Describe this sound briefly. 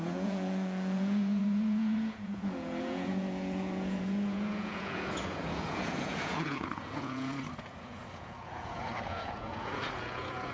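Rally car engines on a gravel stage: a Peugeot 106 revving hard.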